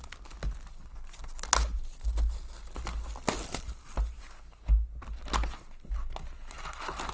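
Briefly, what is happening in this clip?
Plastic wrapping of a 2019-20 Upper Deck Series Two hockey card box and its packs being torn open and crinkled: a continuous rustle broken by sharp tearing bursts.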